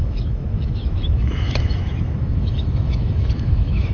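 Birds calling with many short, scattered chirps, one louder call about one and a half seconds in, over a steady low rumble.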